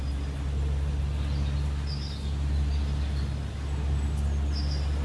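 Birds chirping a few times, short high calls over a steady low rumble of background noise, with one sharp click just after the start.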